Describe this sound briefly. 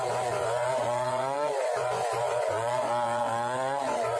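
Two-stroke chainsaw running at high revs while cutting into a large tree trunk, its engine pitch rising and falling continually as the chain loads and clears in the wood.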